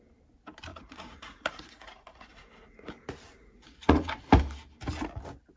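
Handling noise from a Ryobi cordless inflator and its Makita battery on the adapter: scattered light plastic clicks and rattles, with two heavier knocks a little after three and a half seconds in.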